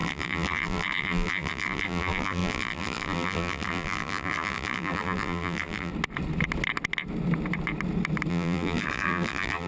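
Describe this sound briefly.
Luge cart rolling fast down a concrete track: a steady low rolling noise with dense, irregular rattling and clicking from the wheels and frame.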